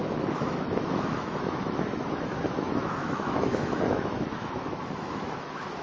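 Pickup truck pulling a homemade A-drag plow through deep snow: a loud, steady rushing rumble of the truck running under load and snow being pushed and scraped aside, with wind buffeting the microphone.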